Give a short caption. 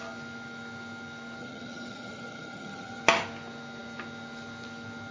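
A serving spoon knocking and scraping against a bowl a few times as sticky vermicelli kesari is spooned in.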